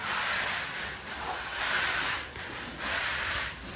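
A plastering tool scraping over fresh cement render on a wall, in long repeated strokes about one a second.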